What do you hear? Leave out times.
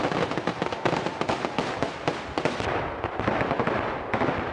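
Dense fireworks barrage.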